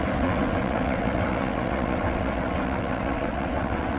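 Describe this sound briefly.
Diesel engine of a DB class 346 (ex-DR V60) shunting locomotive, a V12, running steadily with a low hum and fading slowly as the locomotive draws away.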